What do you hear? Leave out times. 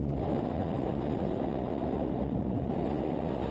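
Steady wind buffeting a helmet camera's microphone during descent under an open parachute canopy: a dense, low rush of noise that keeps up without a break.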